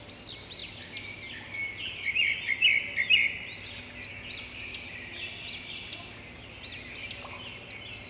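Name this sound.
bird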